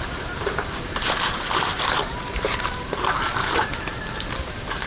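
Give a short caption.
Cardboard trading-card hobby box being opened and its plastic-wrapped card packs pulled out and set down on a desk: bursts of crinkling and rustling wrapper with a few light knocks.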